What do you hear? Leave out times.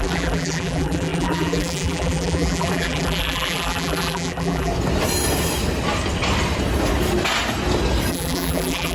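Train running on the rails, a steady rumble with a few sharp knocks from the wheels.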